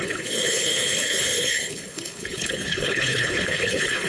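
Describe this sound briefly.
A scuba diver breathing through a regulator underwater.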